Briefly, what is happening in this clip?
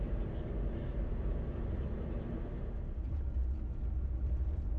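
A vehicle driving along an outback highway: steady road and wind rumble picked up by a camera mounted low on the outside of the vehicle.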